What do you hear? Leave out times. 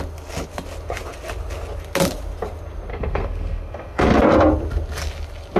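Kitchen knife cutting through a raw kabocha pumpkin on a plastic cutting board.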